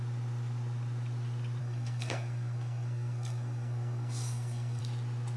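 A steady low hum from a running appliance, with a single sharp click about two seconds in and a few faint ticks.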